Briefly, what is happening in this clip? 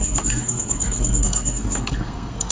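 Irregular light clicking, typical of a computer keyboard and mouse in use, over a low hum.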